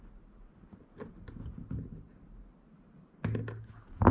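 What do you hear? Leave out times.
Handling noise of a small FPV drone frame and its motor wires being worked by hand: scattered taps, clicks and rustles.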